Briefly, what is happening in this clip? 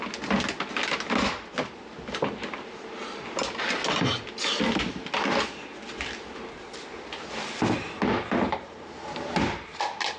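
Kitchen clatter: utensils, a bowl and a wooden cutting board knocked and set down on a stainless steel counter, a long run of sharp knocks.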